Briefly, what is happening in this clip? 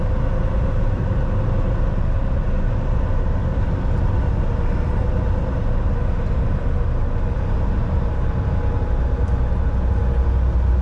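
Volvo VNL 760 semi truck under way: a steady engine drone with road noise.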